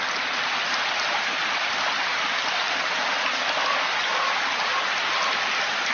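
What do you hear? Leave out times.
Steady rain: an even hiss of many falling drops, with single drops ticking out of it here and there.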